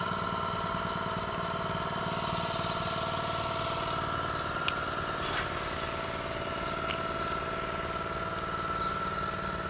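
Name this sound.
engine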